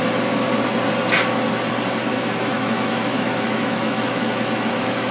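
Steady hum of an electric fan running, carrying a few fixed tones, with one light click about one and a half seconds in.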